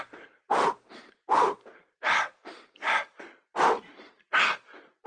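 Hard, rhythmic breathing during a knee-drive cardio exercise, picked up close on a headset microphone. There is a sharp exhale about every three-quarters of a second, about eight in all, each followed by a short, quieter breath.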